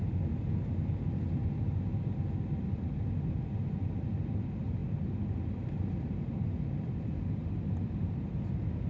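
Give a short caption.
Jet airliner cabin noise during the descent to landing: a steady low rumble of the turbofan engines and airflow, with a faint high hum above it.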